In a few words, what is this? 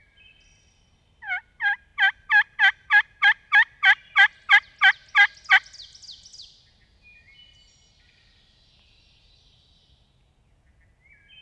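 turkey call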